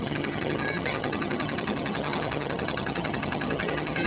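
A small motorboat's engine running steadily under way, with a fast, even low chugging.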